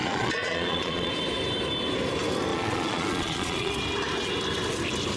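Steady roar of a gas burner's flame under a steel wok, with an egg frying in the hot oil.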